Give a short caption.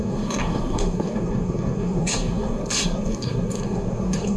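Close-up mouth sounds of chewing and biting air-fried chicken wings: scattered sharp wet clicks and smacks.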